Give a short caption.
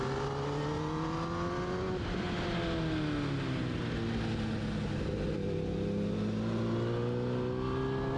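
Kawasaki ZX-10R inline-four sport bike engine through an Akrapovic full exhaust, heard from on board, revving up and down over and over as the bike is ridden through a run of corners. The pitch climbs on the throttle and drops off going into bends.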